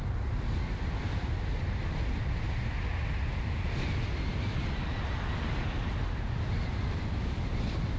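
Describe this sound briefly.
Steady wind rushing over the microphone of a moving car's camera rig, with constant road noise from the car underneath, heaviest in the low end.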